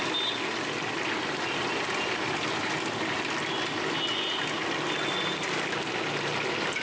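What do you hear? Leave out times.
Steady outdoor traffic-like background noise, a dense hiss with brief high tones now and then.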